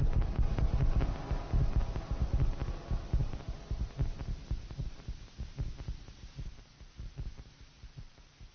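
Low, rapid throbbing pulses, like a heartbeat-style rhythm, fading out steadily to almost nothing by the end.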